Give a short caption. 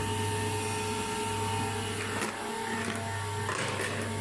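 Bizerba GLM-I weigh-price labeller running: a steady motor hum from its conveyor belts, with a few short clicks and rattles now and then as a tray passes along.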